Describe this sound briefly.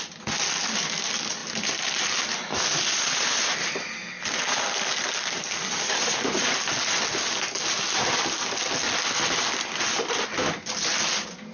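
White plastic mailing bag crinkling and rustling as it is pulled off a cardboard box and crumpled by hand. The rustle is continuous and crackly.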